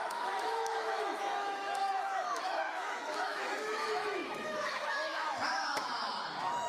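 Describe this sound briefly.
Crowd of spectators and cornermen shouting and yelling over one another at a cage fight.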